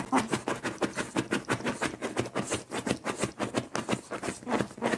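A beagle whining briefly at the start. Then rapid scratching, several strokes a second, as it digs at a fabric sofa cushion with its front paws.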